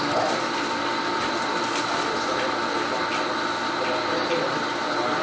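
Steady hiss of room and recording noise with a faint, steady high-pitched whine and a few faint ticks.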